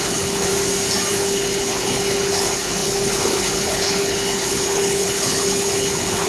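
Four-head CNC wood router machining a board: the spindle runs with a steady hum over an even rushing noise from the cutting and dust extraction.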